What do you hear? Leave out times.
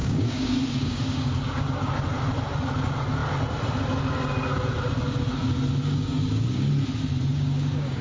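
Ferrari 250 GT Lusso V12.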